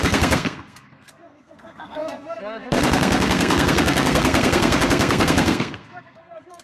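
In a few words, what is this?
rifle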